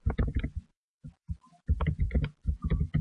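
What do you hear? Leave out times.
A man's voice muttering and half-speaking words in Spanish, low and indistinct.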